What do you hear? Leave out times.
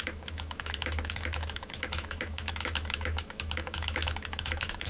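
Fast, continuous typing on a mechanical keyboard: an aluminium-cased Monstargear X0 K80 with lightly lubed Durock POM switches, sandwich mounted with no sound dampening, giving a clacky sound.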